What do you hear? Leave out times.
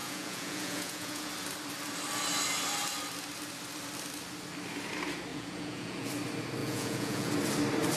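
Flux-cored arc welding on carbon steel plate in the vertical (3G) position: the steady crackle of the arc.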